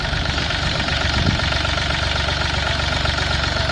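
Force Abhiman 27 HP mini tractor's diesel engine running steadily.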